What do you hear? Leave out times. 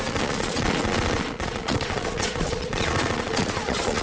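Sustained rapid automatic gunfire, dense overlapping shots in an action film's battle.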